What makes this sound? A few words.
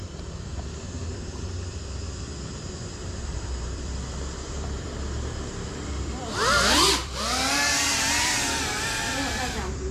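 drone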